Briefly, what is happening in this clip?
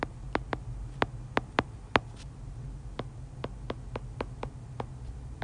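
Stylus tip tapping on a tablet's glass screen during handwriting.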